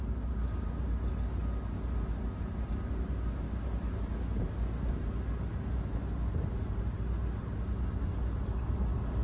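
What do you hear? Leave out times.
1964 Volkswagen bus on the road, its air-cooled flat-four engine and road noise making a steady low rumble with a faint steady whine above it.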